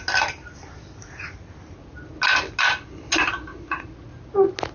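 Plastic LEGO DUPLO pieces being handled and fitted together, giving a few scattered small clicks and knocks, the loudest a pair about two and a half seconds in.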